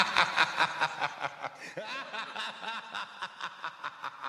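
Laughter in quick, evenly spaced pulses, about five a second, fading out gradually.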